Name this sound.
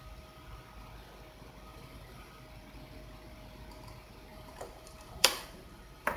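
computer mouse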